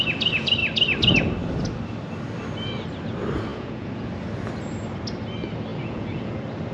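A songbird singing a quick run of about six falling whistled notes in the first second and a half, then a few faint chirps, over a steady outdoor hiss.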